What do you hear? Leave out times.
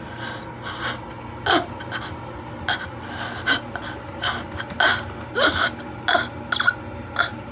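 A person's short, sharp gasps, about twenty of them at irregular intervals, over a faint steady hum.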